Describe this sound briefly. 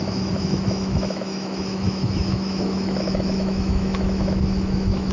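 Insects chirping steadily in a high-pitched, finely pulsing chorus, over a steady low hum.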